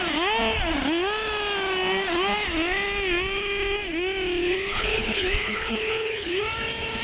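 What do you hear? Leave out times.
Small nitro engine of a GS Storm RC buggy revving up and down constantly as it is driven.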